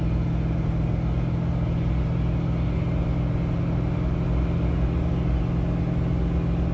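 Duramax turbodiesel V8 pulling under a heavy towing load at steady revs, heard from inside the pickup's cab as a constant drone mixed with road noise.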